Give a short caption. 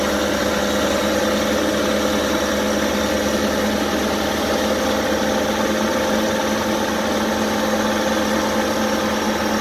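Diesel engine of a tracked excavator running steadily at a constant speed while it lowers a load.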